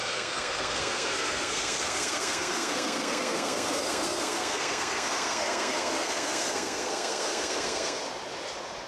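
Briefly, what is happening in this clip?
Jet airliners passing low overhead.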